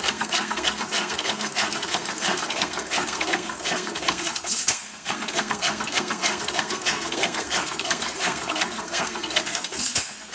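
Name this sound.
hit-and-miss engine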